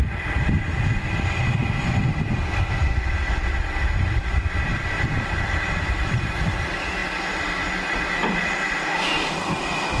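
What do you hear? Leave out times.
LMS Ivatt 2MT 2-6-2 tank engine and its short freight rake moving slowly.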